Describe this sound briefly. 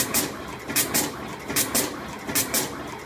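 Automatic single-head wire twisting and terminal crimping machine running through its cycle over and over.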